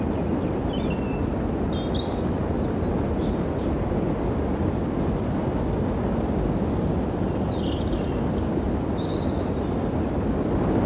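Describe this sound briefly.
Steady outdoor background noise with scattered short bird chirps and calls.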